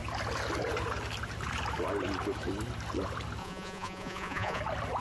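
Shallow ditch water sloshing and trickling around the legs of a person wading, in uneven splashes.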